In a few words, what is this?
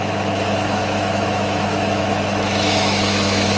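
disc sander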